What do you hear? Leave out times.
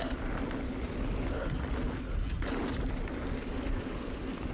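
Mountain bike riding fast down a dirt bike-park trail: wind rushing over the microphone and tyres rumbling on the dirt.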